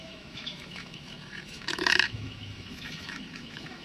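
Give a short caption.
A cat crunching dry kibble from a plastic tub: faint, irregular crunches.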